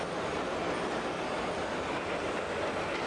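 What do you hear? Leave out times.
O-scale model freight train rolling along the track, a steady rolling noise of metal wheels on rail.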